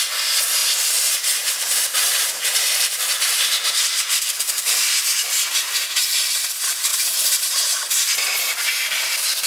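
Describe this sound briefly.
Compressed-air blow gun hissing steadily, blowing dirt and carburettor cleaner out from around the diesel injectors before they are pulled.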